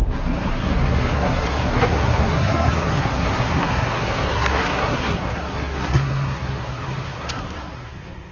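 A rushing, wind-like noise over a low rumble, starting suddenly and fading slowly over the last few seconds.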